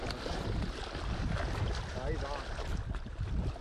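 Wind buffeting the microphone, a rough low rumble, over water lapping and splashing at the rocky shoreline. A short spoken sound comes in about the middle.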